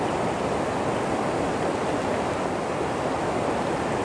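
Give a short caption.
Shallow river rapids rushing steadily over a rocky bed, a loud, even wash of water.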